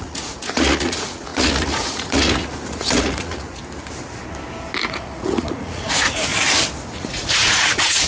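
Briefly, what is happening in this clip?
A 2015 Academy Aspire BMX bike bounced on its tyres on a concrete floor in a bump test for loose parts: about a dozen dull thumps at uneven intervals, with no rattle from the chain or fittings. The bike comes out pretty quiet, with nothing loose.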